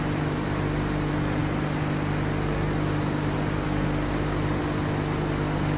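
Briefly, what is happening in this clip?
Steady electrical hum with even hiss, with no separate strokes or knocks standing out. No sound of the carving itself can be picked out.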